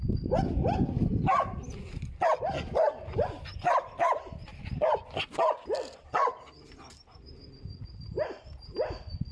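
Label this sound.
dog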